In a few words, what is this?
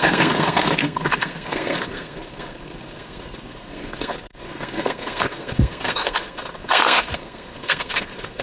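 sheet metal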